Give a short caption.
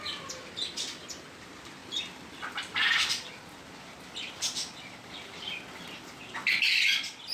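Aviary birds chirping and calling.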